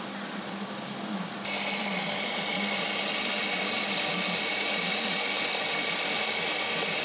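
Espresso machine steam wand steaming milk in a stainless steel pitcher: a steady, loud high hiss that switches on sharply about one and a half seconds in and cuts off just before the end.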